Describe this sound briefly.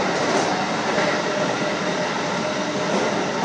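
JR 711 series electric multiple unit running at speed, heard from inside the front of the car: a steady rumble of wheels and running gear with a faint steady hum, broken by a few sharp knocks from the track.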